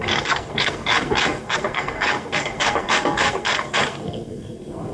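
Socket ratchet clicking in quick back-and-forth strokes, about four a second, as a 12 mm bolt is backed out of the suspension mounting point; it stops about four seconds in.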